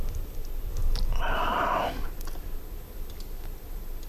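A few faint, scattered clicks and a short breathy hiss about one and a half seconds in, over a steady low hum.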